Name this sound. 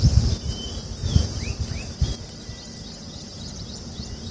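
wind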